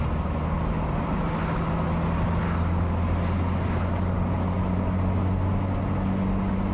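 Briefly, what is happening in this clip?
Vehicle travelling on a highway: a steady low engine drone under continuous tyre and road noise.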